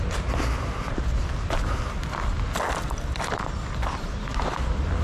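Footsteps of someone walking along a dirt path laid with stepping stones, irregular steps about two a second with one heavier step about halfway through, over a steady low rumble.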